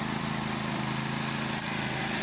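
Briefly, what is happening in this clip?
Grillo Climber 9.16 ride-on mower running steadily, engine and cutting deck under load as it mows short grass.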